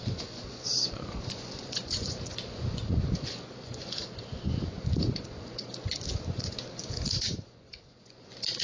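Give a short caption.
Irregular crinkling and crackling of plastic wrap being handled and torn.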